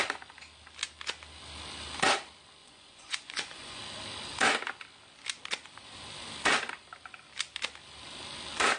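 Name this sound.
airsoft pistol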